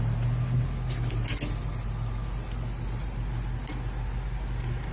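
Light clicks from hands handling the print head carriage of an Epson LQ-2190 dot matrix printer: a quick cluster about one and a half seconds in and a single click near four seconds, over a steady low hum.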